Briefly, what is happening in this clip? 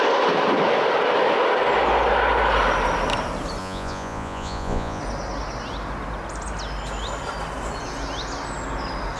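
Lufthansa Airbus A319 jet airliner passing low overhead on landing approach.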